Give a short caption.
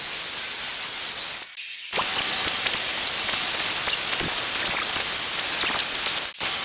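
Disc grinder with a felt polishing disc buffing an aluminium engine head cover with rubbing compound, played back sped up so it comes across as a steady hiss.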